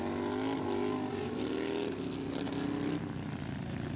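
Engines of two bagger touring motorcycles racing, their exhausts rising in pitch as they accelerate near the start, then running hard at high revs.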